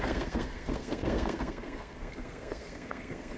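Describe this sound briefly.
Mountain bike riding down rough, narrow dirt singletrack: tyres running over dirt and roots with the bike rattling and many sharp knocks and clicks.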